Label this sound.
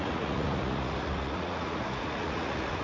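ferry engine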